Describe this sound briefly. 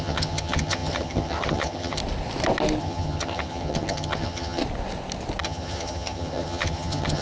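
A mountain bike ridden over a dirt trail covered in dry leaves and roots: tyres rolling through the leaves, the bike rattling with many sharp clicks and knocks, and wind rumbling on the camera microphone.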